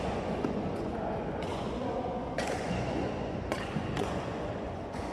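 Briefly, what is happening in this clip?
Badminton rally.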